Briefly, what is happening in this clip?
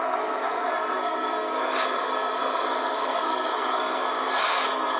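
Model railway locomotive running on the layout: a steady mechanical hum and whir. Two short hisses cut in.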